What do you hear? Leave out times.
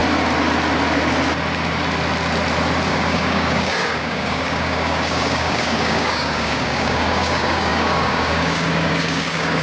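TYM T474 compact tractor's diesel engine running steadily under load, driving a PTO-mounted hydraulic power pack that spins a front-mounted Hardee Brush Tiger rotary cutter as it cuts brush. The drone is steady.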